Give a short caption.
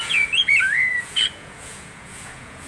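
Oriental magpie-robin singing.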